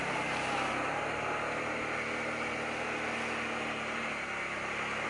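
Kawasaki Brute Force ATV engine running steadily while riding, with water spraying off the tyres in the first seconds as the quad crosses a flooded stretch.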